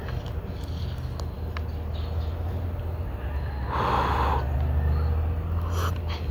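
A person taking a noisy slurping sip of tea, lasting about a second, about three and a half seconds in, over a steady low rumble.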